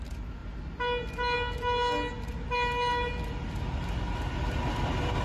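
Diesel locomotive horn sounding as an NR class locomotive approaches hauling a passenger train: a run of short blasts about a second in, then a longer blast about two and a half seconds in. After the horn the locomotive's engine and the train's rolling noise grow steadily louder as it draws near.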